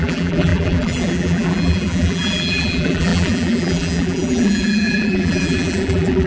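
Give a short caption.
Intermodal freight train cars rolling past close by: a steady low rumble of wheels on rail, with high-pitched wheel squeals coming and going throughout.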